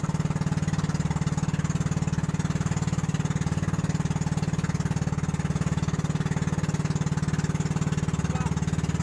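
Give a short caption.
Small boat's engine running steadily under way, with a fast even pulsing and no change in speed.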